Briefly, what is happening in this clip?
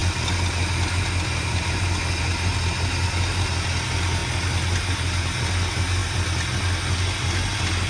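1957 Chevrolet Bel Air's V8 engine idling steadily, heard close up from over the open hood.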